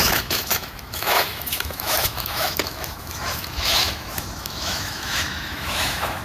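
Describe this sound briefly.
RC car driving off.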